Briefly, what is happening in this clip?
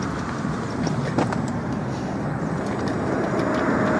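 A road vehicle passing.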